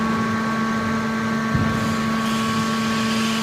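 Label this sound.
hydraulic pump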